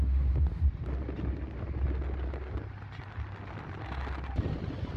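Deep bass notes from a car sound system, coming in blocks that start and stop every second or two, over heavy wind and road rush on the microphone of a moving car.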